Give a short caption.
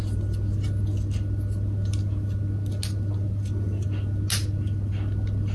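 Small plastic LEGO pieces being handled and pressed together while building the City sports car set: scattered sharp clicks and taps at irregular intervals.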